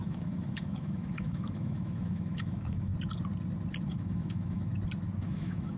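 Someone chewing crunchy fried snacks close to the microphone: scattered sharp crunches at uneven intervals over a steady low background hum.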